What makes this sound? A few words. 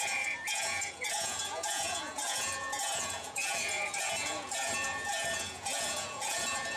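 cowbell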